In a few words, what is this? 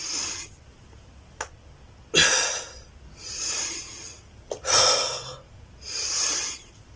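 breathing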